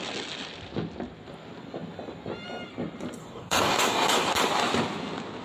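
Fireworks and firecrackers going off: scattered cracks, then a sudden loud cluster of bangs and crackling nearly four seconds in that fades away.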